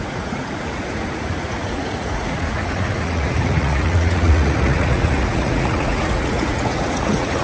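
Shallow creek flowing over rocks and fallen branches, a steady rushing of water that grows gradually louder as the microphone nears the riffles.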